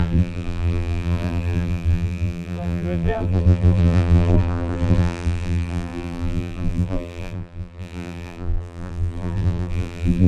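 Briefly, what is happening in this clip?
Mountain bike riding down a rough dirt forest trail: heavy wind on the microphone, and the tyres and bike rattling and knocking over roots and ruts.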